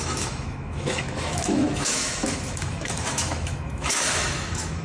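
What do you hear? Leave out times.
Handling noises from a two-slice toaster being turned over in the hands: a few soft knocks and rubbing sounds on its plastic and steel body.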